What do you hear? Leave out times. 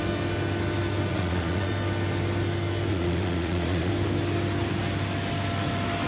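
Biesse Rover C 6.50 CNC woodworking machining centre running with a steady hum.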